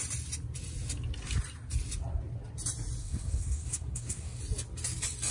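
Short hissing spritzes of a shine spray being sprayed onto engine-bay plastics and hoses. They come in quick clusters, about once a second.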